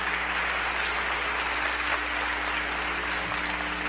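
Large auditorium audience applauding steadily, easing off a little near the end.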